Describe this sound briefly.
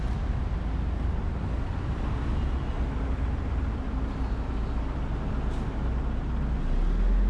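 Road traffic: vehicles driving past.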